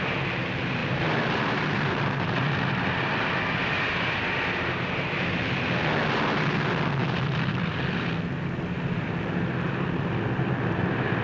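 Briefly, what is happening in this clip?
Boeing B-17 Flying Fortress bombers' four radial engines running at takeoff power: a loud, steady drone that swells a few times as the planes go by.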